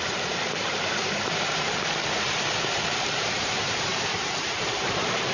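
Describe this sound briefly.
Steady rushing and splashing of water as cars drive through a flooded street, pushing bow waves and throwing spray, with car engines running underneath.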